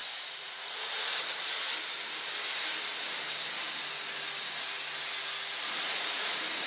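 Handheld angle grinder grinding the edge of a small plasma-cut steel sheet piece, a steady abrasive grinding hiss. It is knocking off the slag left by plasma cutting and smoothing the edge.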